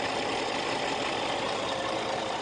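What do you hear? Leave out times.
Scania R490 tractor unit's 13-litre straight-six diesel idling steadily.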